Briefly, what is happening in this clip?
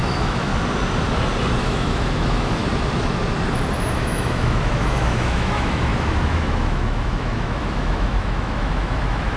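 Steady road-traffic noise from cars on a street.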